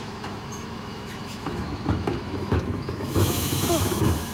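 Bin lorry collecting recycling: a steady low running noise under knocks and clatter of wheelie bins being emptied on the rear lifters and handled, with a few short squeaks. A loud hiss comes in about three seconds in and runs on.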